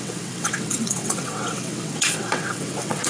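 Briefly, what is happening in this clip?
Chewing a soft gummy jelly slug candy: faint wet mouth clicks and smacks, two of them louder, over a steady low hum.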